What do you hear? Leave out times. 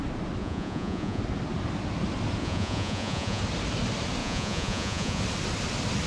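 Small waterfall rushing.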